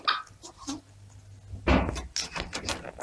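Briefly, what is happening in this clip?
An animal calling in a string of short squeaks and calls, several sliding down in pitch, mixed with short noisy bursts.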